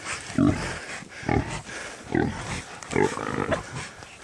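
Pig grunting and squealing in short, loud calls, about one a second.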